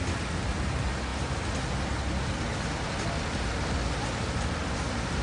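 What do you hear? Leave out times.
Steady street noise with a low rumble of vehicle engines and indistinct voices of people nearby.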